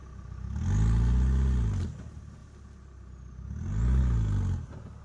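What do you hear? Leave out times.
Off-road buggy's engine revving up and dropping back in four separate bursts, with lower engine running between them, as it crawls up a steep slope.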